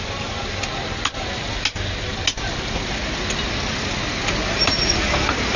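Butcher's cleaver chopping mutton on a wooden block: about six sharp chops spaced unevenly, with a pause of a couple of seconds in the middle, over a steady background hum.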